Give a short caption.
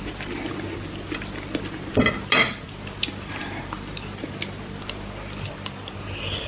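A metal spoon scrapes and clinks against a ceramic plate while scooping rice.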